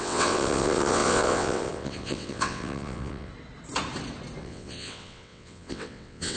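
Jug palletizer's overhead gripper lowering a plastic jug onto the stack and releasing it: a mechanical whir of travel, then sharp clicks about three and four seconds in.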